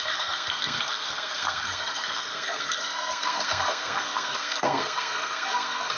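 Vegetables frying in hot oil in an aluminium kadai, a steady sizzling hiss, with a few light clinks of a steel spatula against the pan, the sharpest about four and a half seconds in.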